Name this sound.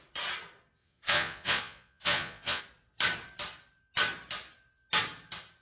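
hammer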